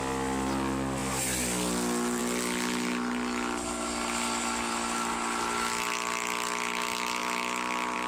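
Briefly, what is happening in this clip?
An engine running at a steady speed.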